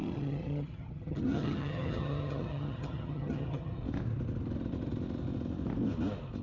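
250 cc two-stroke motocross bike engine running at low speed with the throttle worked up and down, and a rev that climbs sharply about one and a half seconds in.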